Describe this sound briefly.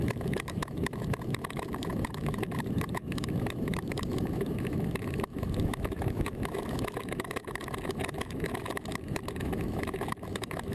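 Steady loud rumble and hiss of a sailing iceboat's runners skating over clear black lake ice, carried through the hull to a camera mounted on the boat.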